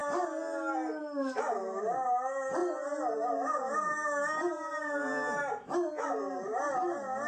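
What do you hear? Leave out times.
Basset hound howling in long, drawn-out, wavering howls with a few brief breaks for breath: separation distress at being left by its owner.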